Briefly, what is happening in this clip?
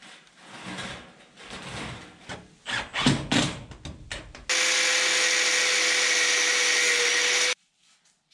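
Ribbed steel roofing panels being slid and set down on rough-cut wooden roof boards, with irregular knocks, rattles and scrapes.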